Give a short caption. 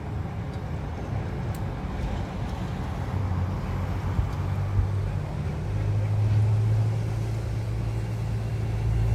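City road traffic: a steady low rumble of vehicles.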